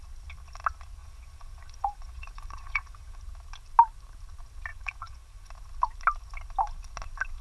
Rokiškis, Lithuania. under little bridge
Snowy day. Wet melting snow falls down from the bridge. Hydrophone recording.